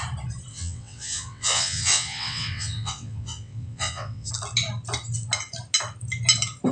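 Spoons and forks clinking and scraping against plates and plastic bowls as several people eat together, many quick irregular clicks over a steady low hum.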